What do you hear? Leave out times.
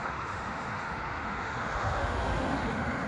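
Road traffic: several cars driving past close by, one after another, their tyre and engine noise swelling and fading with each pass.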